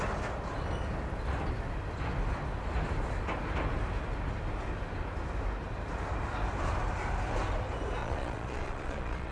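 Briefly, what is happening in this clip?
Freight cars of a CSX train rolling past at steady speed: continuous wheel-on-rail rumble with clicks from the wheels.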